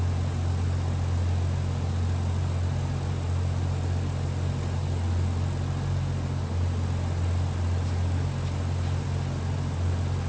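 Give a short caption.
The MK3 Supra's engine running on the hub dyno, holding one steady speed with a deep drone and no revving.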